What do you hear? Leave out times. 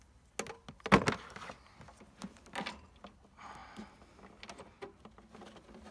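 A plasma cutter's ground-clamp cable plug being handled and pushed into its quick-connect socket on the machine's front: a string of sharp knocks and clicks.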